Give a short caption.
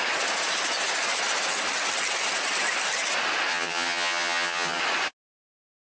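Pot of chicken and vegetable soup at a rolling boil, bubbling with a steady hiss.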